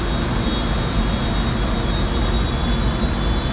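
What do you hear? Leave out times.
Steady, unchanging low drone of ship engines and ventilation machinery, with a thin high whine held on one pitch above it.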